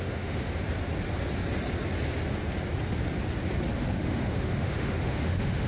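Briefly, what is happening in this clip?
Sea surf washing steadily over the rocks, with wind buffeting the microphone.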